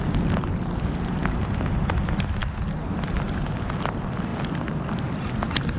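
Steady rain falling, with scattered sharp taps of individual drops striking close to the microphone.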